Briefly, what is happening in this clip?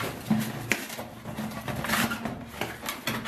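Unpacking an IKEA Världsligt plant pot: cardboard box and packing rustling and scraping in irregular bursts, with small knocks and clicks as the clear glass bowl is handled.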